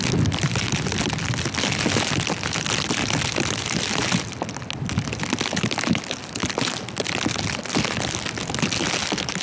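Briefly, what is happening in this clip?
Footsteps crunching through deep fresh snow, a dense, irregular crackle, with a low rumble of wind on the microphone swelling at times.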